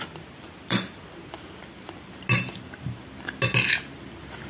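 Metal spoon clinking against a dinner plate while scooping up food: a sharp clink about a second in, another midway, and a short cluster of clinks near the end.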